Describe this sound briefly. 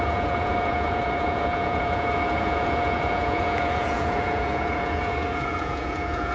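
All-in-one diesel heater running steadily: a constant whine from its blower over a steady rush of air.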